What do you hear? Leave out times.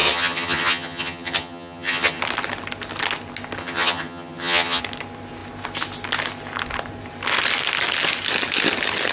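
Plastic instant-ramen packet crinkling in the hands as it is handled and torn open.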